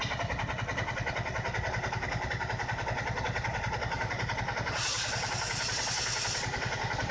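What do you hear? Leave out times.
Sawmill steam engine running, its exhaust beating fast and evenly up the smokestack.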